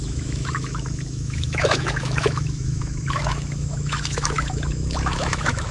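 Shallow pond water splashing and sloshing in short, irregular bursts as a hand gropes through it among water lilies and mud, over a steady low rumble.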